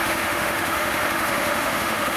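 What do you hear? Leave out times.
Two-wheel walking tractor's single-cylinder diesel engine running steadily while it pulls a loaded trailer.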